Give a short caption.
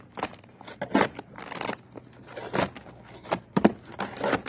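A hand tool knocking and scraping on old asphalt shingles and roof decking, as shingles are pried up during a tear-off: irregular hits and scrapes.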